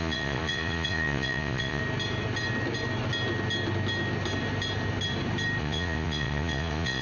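Small tourist train running along its track, heard from on board: a steady low motor hum and a high whine, with a regular rapid ticking of about three clicks a second. The hum eases a little near the end.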